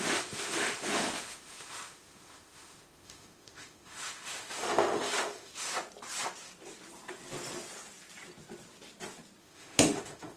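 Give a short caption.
Chopped charcoal tipped from a metal tray onto a wooden-framed sieve screen, rattling in bursts.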